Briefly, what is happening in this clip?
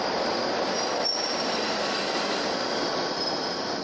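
London Underground Northern line 1995 Stock train running into a tube platform and slowing to a stop: a loud, steady rumble of wheels on rail, with several brief high-pitched wheel squeals.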